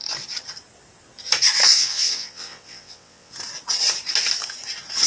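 Pages of a paperback book being leafed through and turned: several short papery rustles, the longest about a second in.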